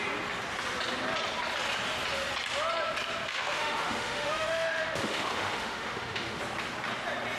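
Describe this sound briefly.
Ice hockey being played in an echoing indoor rink: skates scraping the ice, with sticks and puck knocking, under players' and spectators' shouts.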